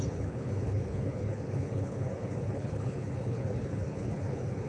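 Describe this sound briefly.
Steady low outdoor rumble at an even level.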